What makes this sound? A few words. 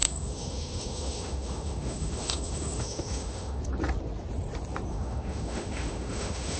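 songbird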